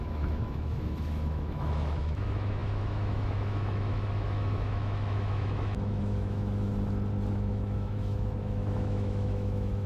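Inflatable boat's outboard motor running under way with a steady hum, opened up to a higher, fuller note about two seconds in and again around five and a half seconds in.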